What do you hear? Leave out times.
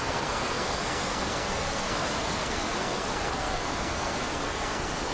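Forest ambience.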